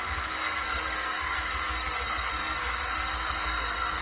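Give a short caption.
Seekone electric heat gun running steadily, its fan blowing a constant rush of hot air with a faint high whine over it, while it shrinks heat-shrink crimp connectors.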